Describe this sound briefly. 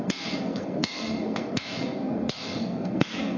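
Hammer blows on a blacksmith's flatter set on a red-hot steel knife blade on the anvil, flattening the blade by hand.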